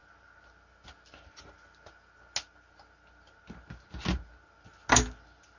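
Small tools and parts being handled on a workbench during circuit-board soldering work: scattered light clicks, a sharp tick about two seconds in, then a run of heavier knocks with the loudest about four and a half seconds in.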